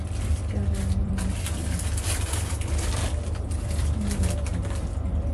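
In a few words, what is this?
plastic packaging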